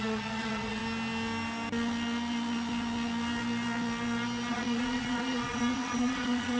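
Electric palm sander running at a steady pitch as it is worked back and forth over a wooden board, a constant motor hum with overtones.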